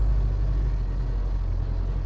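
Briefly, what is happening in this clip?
Engine and road noise of a moving vehicle heard from inside the cabin: a loud, steady low rumble with a droning engine note that shifts in pitch from time to time.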